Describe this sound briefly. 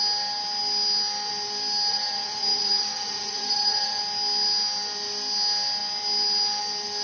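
CNC router spindle with a 1/4-inch two-flute upcut spiral end mill helically boring a bolt-head relief hole into a cast aluminum plate, a steady high spindle whine under the cutting noise.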